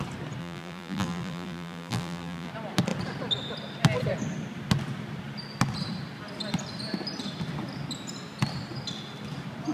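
A basketball dribbled on a wooden gym floor, bouncing about once a second. From about three seconds in, short high squeaks come from sneakers on the floor.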